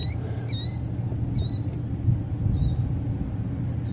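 A small bird chirping a few times, short high chirps that thin out after the first couple of seconds, faint over a low steady hum.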